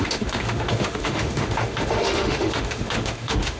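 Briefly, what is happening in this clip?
Charcoal burning in an open steel grill while it is fanned with a piece of cardboard.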